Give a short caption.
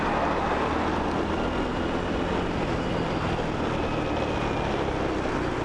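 Honda Biz step-through motorcycle's small single-cylinder four-stroke engine running while riding along in traffic, mixed with steady wind rush on the microphone.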